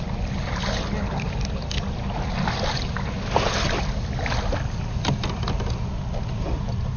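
Wind buffeting the microphone out on open water, a steady rumble, with light water sounds and a few scattered small clicks and knocks.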